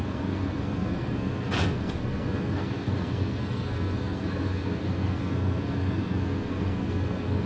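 Pellet grill's combustion fan running with a steady low hum while the fire pot is lighting, with one brief sharp noise about one and a half seconds in.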